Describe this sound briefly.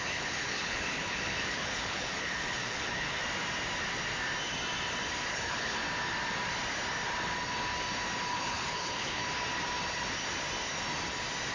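Union Pacific manifest freight train's cars rolling past on steel wheels, a loud steady rumble and clatter. Thin high squealing tones come and go over it.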